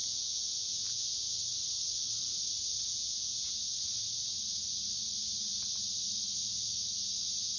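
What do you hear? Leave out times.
Loud, steady, high-pitched insect chorus drones without a break from the surrounding trees and grass.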